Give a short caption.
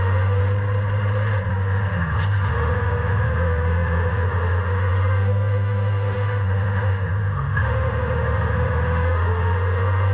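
Slingshot race car's engine running hard, heard on board.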